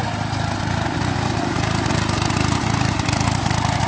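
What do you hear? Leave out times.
Small walk-behind power tiller's engine running steadily as its rotary tines work through wet paddy mud.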